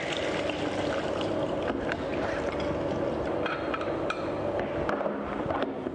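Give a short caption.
Water sloshing and splashing in a plastic tub as stainless-steel fermenter fittings and valves are washed by hand to clear yeast residue, with scattered metal clinks and scrapes.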